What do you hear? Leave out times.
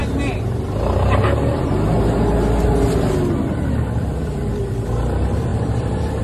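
A motor running steadily with a low hum.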